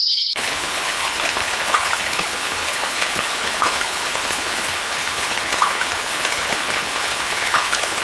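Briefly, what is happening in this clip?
Steady rain hissing.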